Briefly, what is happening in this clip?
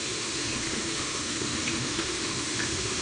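Water running steadily from a bathroom sink tap into the basin.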